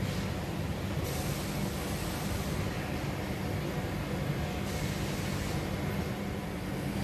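Bottero Practica Plus 3300 CNC machining centre running: a steady low machine hum with a hiss on top that switches louder and softer abruptly several times.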